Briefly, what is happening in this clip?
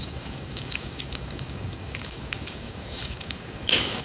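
Plastic felt-tip pens handled and pulled apart by hand: scattered sharp plastic clicks and clatters with short rustles in between.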